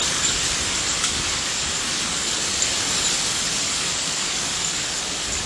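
Steady rush of heavy hurricane rain and wind through the trees.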